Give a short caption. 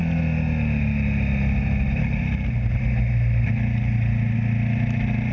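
Suzuki SV V-twin motorcycle engine heard from onboard while riding, its revs rising and falling several times through the bends.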